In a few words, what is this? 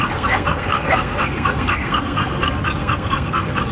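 dog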